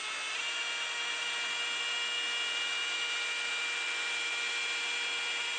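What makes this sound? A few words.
rotary polisher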